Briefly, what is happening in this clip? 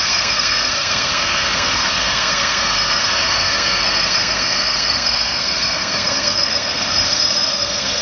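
Boeing 757's twin turbofan engines at taxi power.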